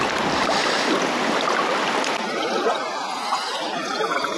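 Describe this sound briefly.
River water running over rocks: a steady babble flecked with small splashes and gurgles.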